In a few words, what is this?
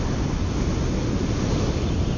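ocean surf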